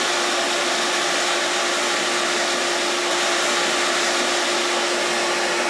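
Skate-sharpening machine running steadily, a constant whirring hiss with one held hum, as the blade is touched to the wheel for witness marks.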